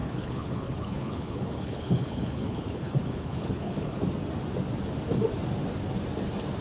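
Steady low rumbling background noise of a large open-air gathering, with a couple of soft knocks about two and three seconds in.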